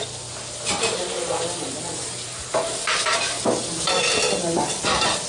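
Steady hiss with a handful of sharp clicks and knocks from household objects being handled, about five spread over the few seconds.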